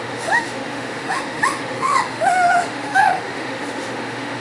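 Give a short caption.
Puppies whimpering.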